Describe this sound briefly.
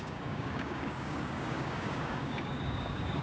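Street ambience dominated by a steady rumble of road traffic.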